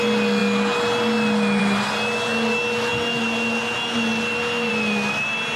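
Hoover WindTunnel 3 pet vacuum's 12-amp motor running, with its spinning pet hair brush tool sucking pet hair off a carpet mat. A steady rushing air noise with a high whine that wavers slightly in pitch.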